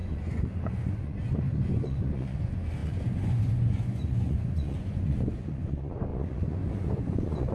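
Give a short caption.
Intermodal freight train of trailers and containers on flatcars rolling past, a steady low rumble of wheels on rail.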